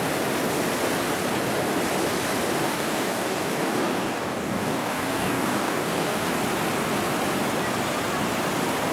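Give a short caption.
Muddy floodwater pouring over a concrete weir and churning into rough white water: a steady, loud rush.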